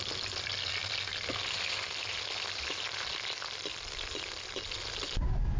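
Coated whole pomfret shallow-frying in hot oil in a kadai on a low flame, a steady sizzle with scattered crackles and pops. The sizzle cuts off suddenly near the end and a low rumbling noise takes over.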